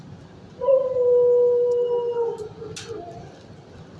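A dog gives one long, steady howl of about two seconds, starting about a second in, followed by a short sharp click.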